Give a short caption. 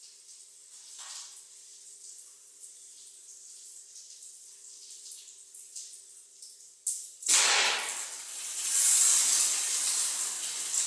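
Water spraying and trickling from pellet holes in water-filled plastic soda bottles, a steady hiss.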